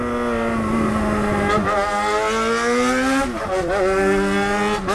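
Yamaha XJ6's inline-four engine with a loud exhaust, running while the motorcycle is ridden in traffic. The engine note sinks slowly, climbs for about a second and a half, drops sharply about three and a half seconds in, then holds steady.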